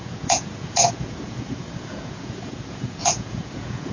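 Three short, sharp computer mouse-button clicks, two about half a second apart near the start and a third a little after three seconds in, against near-silent room tone.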